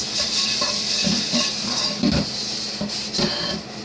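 Stiff plastic brush scrubbing the outside of a hot pot, rasping at baked-on grime loosened by oven cleaner, with a few knocks of the pot against the stainless steel sink.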